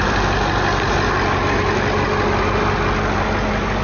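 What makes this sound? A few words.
car engine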